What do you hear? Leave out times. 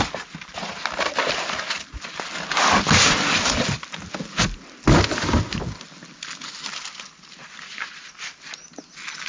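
A person moving about and handling things outdoors.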